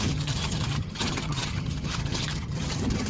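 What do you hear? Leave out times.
Thin clear plastic bag crinkling and rustling as fingers work it open, with irregular crackles throughout.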